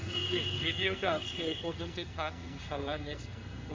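A man speaking close to the microphone over a steady low background rumble. A high steady tone sounds under his voice for the first two seconds.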